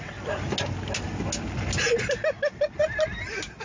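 A car's engine and road rumble heard from inside the moving car, with a man laughing hard in a fast run of short bursts through the second half.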